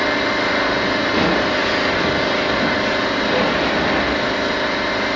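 A steady, unbroken drone with several held tones over a hiss, even in level throughout.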